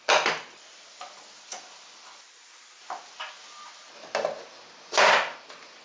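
Hard PVC pipe fittings clacking and knocking against each other as they are handled and pushed together, a few light knocks between a sharp one about half a second in and the loudest one near the end.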